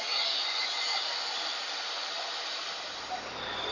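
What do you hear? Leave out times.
A hissing workshop noise with faint high tones.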